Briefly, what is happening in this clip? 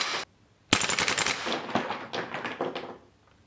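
WE MSK gas blowback airsoft rifle firing rapid automatic bursts, its bolt cycling with a sharp clatter.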